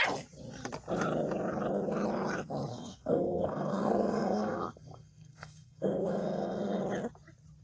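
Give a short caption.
Pit bull puppies growling at one another over food while they eat.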